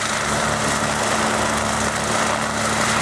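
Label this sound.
helicopter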